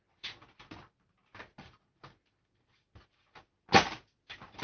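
Short clicks and knocks from the TV's main power board and its cable connectors being handled and slid off the panel's sheet-metal back, the loudest knock about four seconds in.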